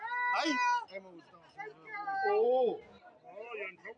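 A person's voice giving two drawn-out, high-pitched, wavering cries, the first about half a second in and the second, bending up and then down, near three seconds in.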